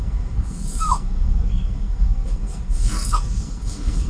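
A dog whining: short falling whines, one about a second in and another a little after three seconds, over a low background rumble.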